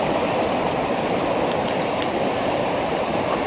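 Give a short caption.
Whitewater rapid rushing steadily, an even unbroken noise, with a few faint brief clicks and calls over it.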